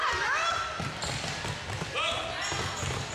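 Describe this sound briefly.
Basketball bouncing on a hardwood court during play, a string of sharp knocks, with players' and coaches' indistinct calls in a large gym.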